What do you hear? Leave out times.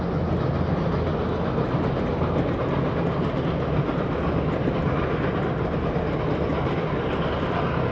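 Reading & Northern 425's steam whistle blows.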